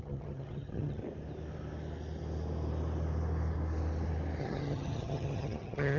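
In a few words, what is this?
engine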